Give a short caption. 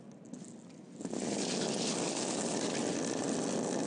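A 44 lb (20 kg) granite curling stone sliding down pebbled ice.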